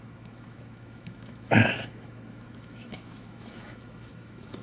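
A horse close to the microphone, chewing faintly, with one short loud snort about two seconds in.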